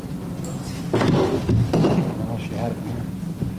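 A few short scraping and knocking noises about one to two seconds in, over a steady low room hum, with faint murmured voices.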